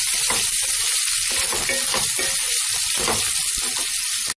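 Chopped onions and green chillies sizzling in hot oil in a kadhai as a spatula stirs them, with short scrapes and taps of the spatula against the pan. The sound cuts out abruptly for a moment near the end.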